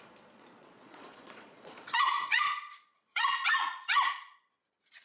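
Samoyed puppy crying in two runs of short, high-pitched yelps, starting about two seconds in. The owner puts the crying down to the puppy missing her siblings.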